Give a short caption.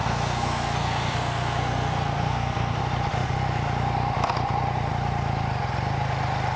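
Yamaha MT-09's three-cylinder engine idling steadily at a standstill.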